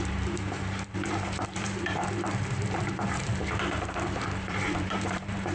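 Cashews and raisins sizzling in hot ghee in a non-stick kadai, stirred with a wooden spatula that scrapes and taps the pan in many short, irregular clicks.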